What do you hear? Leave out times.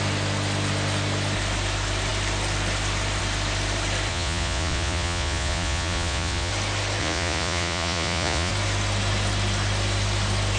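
Steady hum of aquarium air pumps and filters, with water bubbling and trickling from the aeration; the hum changes slightly a couple of times.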